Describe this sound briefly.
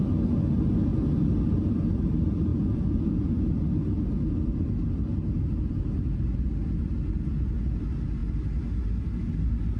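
Cabin noise aboard a Boeing 737-700 in flight.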